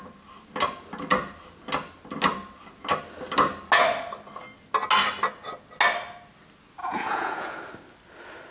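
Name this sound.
hammer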